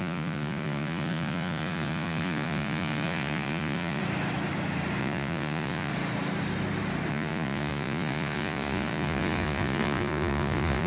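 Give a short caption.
Gas-engine pressure washer running steadily, with the hiss of its high-pressure water jet blasting concrete pavement.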